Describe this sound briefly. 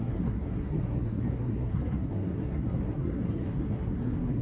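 Jet airliner in flight heard from inside the cabin: a steady, even low rumble of engines and rushing airflow, with a faint steady hum above it.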